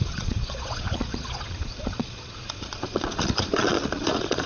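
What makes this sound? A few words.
handling noise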